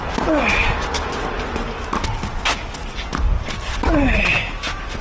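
Tennis rally: two loud racket strikes on the ball about three and a half seconds apart, each followed by a brief falling tone, with fainter ball bounces and far-court hits between them.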